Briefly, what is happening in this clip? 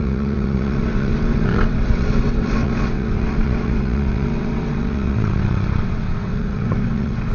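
ATV engine running while riding a dirt trail, its pitch dropping and rising again as the throttle changes, with occasional knocks and rattles from the bumps.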